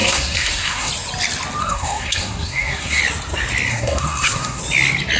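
Birds calling outdoors in many short chirps and brief whistled notes, scattered through, over a low steady rumble.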